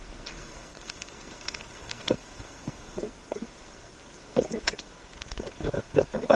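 Scattered clicks and knocks of a 3D printer's metal Z rods and small parts being handled, coming thick and fast over the last few seconds.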